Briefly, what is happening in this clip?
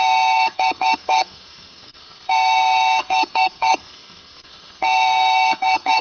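Computer start-up beeps in a loud, repeating pattern.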